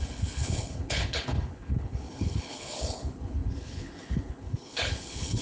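A child blowing through a drinking straw: short breathy puffs, with a longer blow about two seconds in, over irregular low bumps.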